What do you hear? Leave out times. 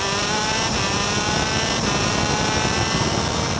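Superkart's two-stroke engine heard onboard at racing speed, running at high revs.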